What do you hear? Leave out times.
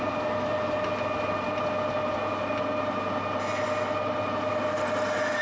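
Metal lathe running with a steady whine from the spindle drive.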